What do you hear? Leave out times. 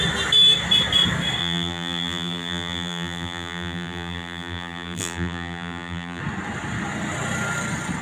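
Steady background rumble and hiss like distant traffic.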